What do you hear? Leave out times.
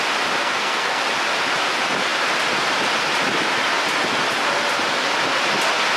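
Heavy rain pouring steadily.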